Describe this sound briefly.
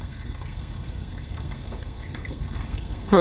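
Low steady background noise.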